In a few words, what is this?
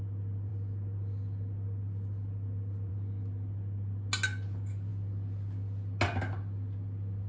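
spoon and pot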